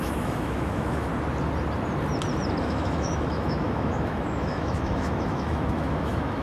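Steady wind rumbling on the microphone, with a few short, faint bird chirps in the middle.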